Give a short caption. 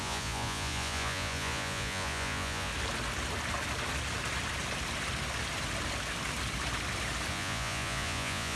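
Fountain water splashing and pouring steadily into its pool.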